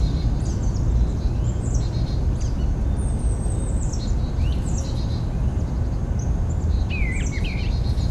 Soundscapes > Urban
Early morning along the Intracoastal Waterway. Distant bridge and neighborhood traffic. Birdsong, crickets. 6AM